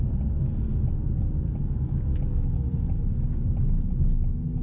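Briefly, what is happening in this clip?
Ferrari 612 Scaglietti's V12 engine heard from inside the cabin, running steadily at low city speed, its note gently rising and falling, with road rumble underneath. A few brief sharp clicks stand out.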